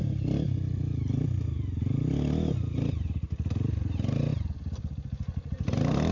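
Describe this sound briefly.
Dirt bike engine revved again and again in rising and falling swells.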